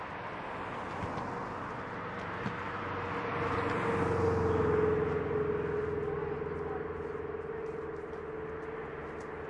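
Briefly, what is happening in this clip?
A motor vehicle passing.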